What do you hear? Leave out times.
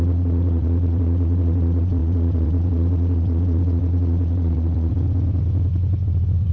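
Chevrolet 350 small-block V8 idling steadily through dual straight-pipe exhaust, a loud, even low rumble with no revving.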